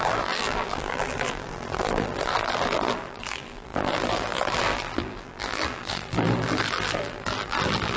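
Packing materials being handled out of a cardboard carton: irregular rustling and scraping of plastic bags, foam and cardboard, with a sharp knock about halfway through as something is set down.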